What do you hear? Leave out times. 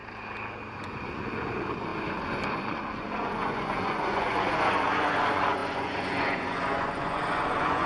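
Los Angeles City Fire helicopter approaching and passing low overhead.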